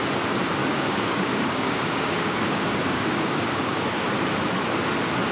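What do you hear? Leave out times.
Fast-flowing mountain stream rushing steadily over rapids, an even, unbroken wash of water noise.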